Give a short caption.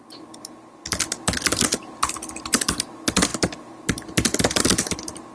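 Typing on a computer keyboard.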